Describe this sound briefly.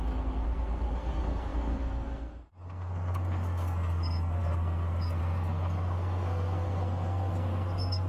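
Heavy diesel engine of earthmoving machinery running under load, with a rumbling low note.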